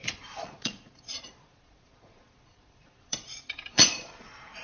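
Steel knife blade and height gauge clinking metal on metal as the blade's edge is scribed and the blade is turned over: a few light clicks in the first second and a half, a cluster of clinks about three seconds in, then a sharp, louder clink about four seconds in.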